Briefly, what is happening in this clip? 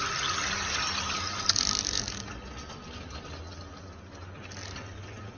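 Water gushing and splashing through a sluice gate in a bamboo wall as the tide flows into a fish pond.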